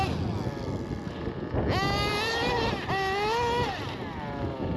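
Samurai RM .21 nitro engine in a Losi 8ight-T truggy revving high as the RC car is driven. It rises sharply in pitch about two seconds in, eases off, revs again for most of a second, then winds down before climbing once more at the end.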